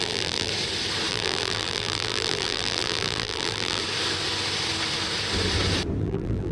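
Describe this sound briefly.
Low rumble of a Jeep Wrangler hyrail vehicle running on railroad track, heard from inside the cab.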